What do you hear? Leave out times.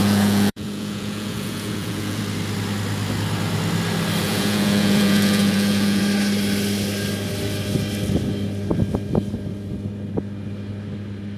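Case Farmall 115U Pro tractor's diesel engine working steadily under load while driving a Kuhn FC 313 disc mower-conditioner through standing grass, with the whirring hiss of the spinning cutter discs over the engine's hum.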